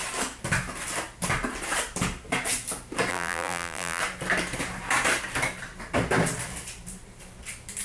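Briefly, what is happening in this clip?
Upper Deck SP Authentic hockey card box being opened and its foil packs handled: rustling and crinkling of wrapper and cardboard.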